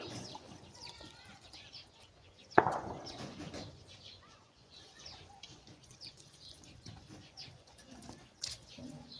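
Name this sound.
water splash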